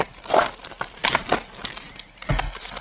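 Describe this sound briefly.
Wrapper of a Panini Chronicles football card pack being torn open and crinkled by hand. It is faint crackling and rustling.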